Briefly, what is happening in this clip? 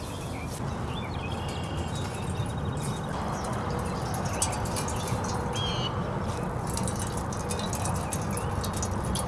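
Water wrung from a dew-soaked cloth rag dripping and trickling into a small stainless-steel pot, with many small splashes and drips.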